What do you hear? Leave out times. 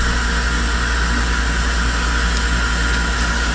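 Steady low hum with an even rushing noise from a running fan-driven appliance, unchanging throughout.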